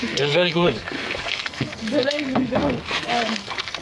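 People's voices talking in a canoe, with the light splashes and drips of paddles working the lake water between the words.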